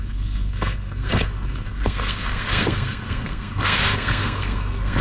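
A duvet and its cotton cover rustling and swishing as they are handled and folded by hand, with a few soft knocks and a louder swish about four seconds in, over a steady low hum.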